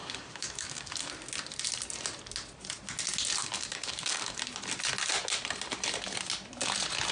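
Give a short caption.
Trading card pack wrappers crinkling and tearing as packs are ripped open, in a string of rustling bursts.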